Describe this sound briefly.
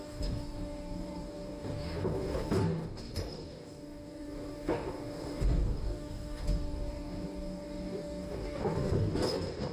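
Granite being split in a Steinex hydraulic stone splitter, with a steady machine hum underneath and scattered sharp knocks of stone.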